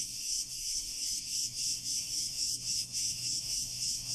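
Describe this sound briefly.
A chorus of cicadas singing in a dense, rapidly pulsing high-pitched buzz.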